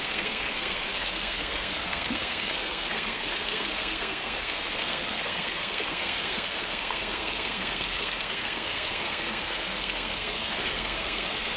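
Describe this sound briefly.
A small stream running steadily: an even rush of flowing water with no distinct events.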